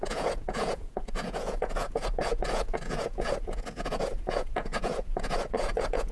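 A small block plane shaves the edge of a walnut end-grain cutting board in quick, short scratchy strokes, about three a second. It is cutting a bevel through difficult grain.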